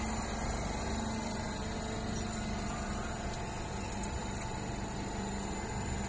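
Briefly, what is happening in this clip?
Stadler FLIRT electric multiple unit rolling slowly along the platform, giving a steady electric hum with a faint low tone.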